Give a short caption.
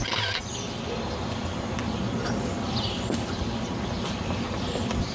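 Outdoor city ambience: a steady low rumble of traffic with small birds chirping on and off.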